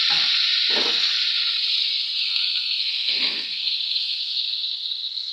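Water just added to a hot pan of fried potato, soya chunk and green pea masala sizzling with a steady hiss that slowly dies down. A spatula scrapes through the curry about three times.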